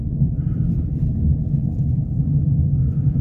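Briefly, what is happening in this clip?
Steady low rumble inside a pickup truck's cab as it drives along the railway track.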